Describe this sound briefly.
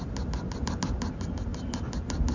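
Graphite pencil scratching faintly on drawing paper in many short, quick strokes, the flicking strokes of shading fur.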